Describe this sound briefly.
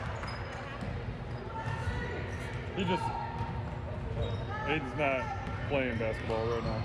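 A basketball bouncing on a hardwood gym floor during play, with the voices of players and spectators in a large indoor hall. A few short high squeaks come at intervals.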